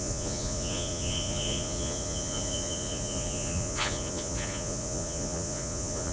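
Steady high-pitched insect chorus, with a high trilling call from about half a second in until past the middle and a sharp click about three and a half seconds in.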